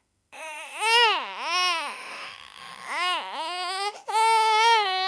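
A baby whining: fussy cries that rise and fall in pitch, one after another, ending in a longer, steadier wail.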